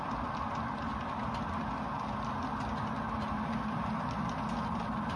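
HO scale model diesel locomotives running on a layout, their sound giving a steady diesel engine hum, with many quick light clicks of the model train's wheels on the track.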